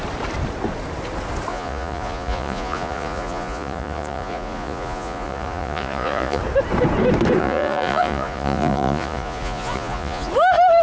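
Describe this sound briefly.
Steady rush of river rapids around a canoe.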